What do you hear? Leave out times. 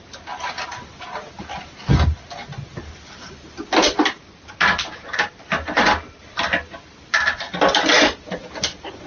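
Hoover Senior Ranger upright vacuum's plastic hose and attachments being handled with the motor off.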